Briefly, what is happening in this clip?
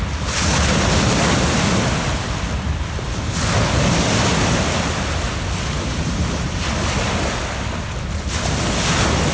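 Small Lake Ontario waves breaking and washing over a pebble beach.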